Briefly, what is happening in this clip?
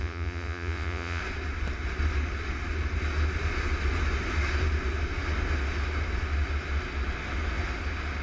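Kawasaki KLR650 single-cylinder four-stroke engine running at a steady cruise under a dirt-road ride, mixed with a heavy low rumble of wind on the microphone. The level holds steady throughout, swelling slightly at times.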